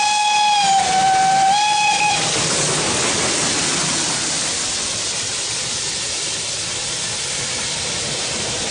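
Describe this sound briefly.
Steam locomotive whistle giving two blasts.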